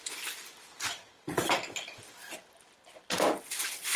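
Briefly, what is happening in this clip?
Handling noise from someone working off camera: scattered clicks and knocks.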